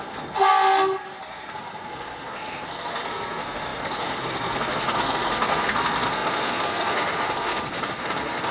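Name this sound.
diesel locomotive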